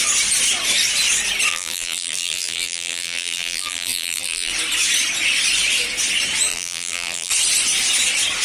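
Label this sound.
parrots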